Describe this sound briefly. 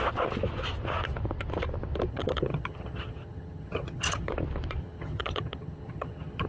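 Handling noise in an engine bay: irregular clicks, taps and short scrapes.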